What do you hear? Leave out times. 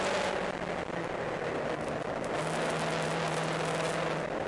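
Thunder Saloons race car's engine at racing speed, heard from the onboard camera: loud and steady.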